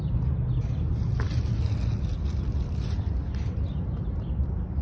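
Wind buffeting the phone's microphone, a steady, uneven low rumble, with a faint click about one and a half seconds in.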